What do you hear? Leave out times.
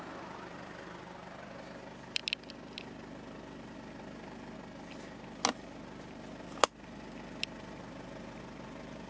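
Mitsubishi Pajero's 2.8-litre four-cylinder turbo diesel idling steadily, heard from inside the cabin. A few sharp clicks and knocks cut through it.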